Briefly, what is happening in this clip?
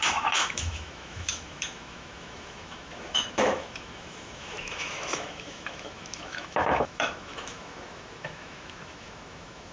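Tableware clatter: a rice paddle and spoon scraping and knocking against an earthenware clay pot and ceramic rice bowls as rice is served and eaten. It comes as scattered sharp clinks.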